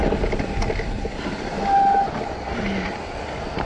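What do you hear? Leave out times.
Nukeproof Megawatt electric mountain bike ridden down a rough dirt trail: tyres, chain and suspension rattling, with knocks over roots and rocks.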